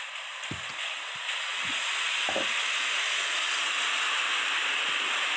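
Air spray gun hissing steadily as it sprays finish onto a wooden table, louder from about a second in, with a few faint low knocks.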